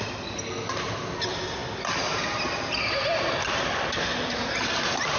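Badminton rally: sharp smacks of rackets striking the shuttlecock every half second to a second, the loudest about one and a half seconds in and near the end, over the steady background noise of a busy sports hall.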